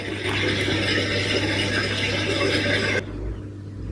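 Dishwasher running, a steady wash of water spraying inside it that cuts off suddenly about three seconds in.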